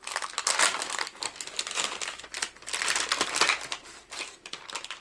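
Plastic soft-bait package crinkling as it is handled and opened, a continuous run of crackles and rustles that swells and fades.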